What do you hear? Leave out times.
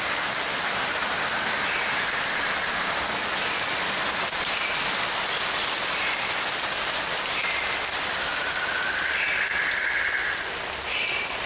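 A car's tyres hissing on a wet road, with a low rumble of the car underneath.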